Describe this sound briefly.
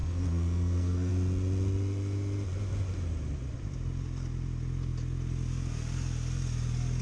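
Suzuki GSX650F motorcycle's inline-four engine running under way.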